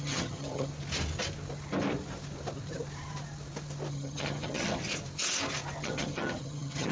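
Irregular sharp knocks and clanks, a dozen or so spread unevenly, over a steady low hum.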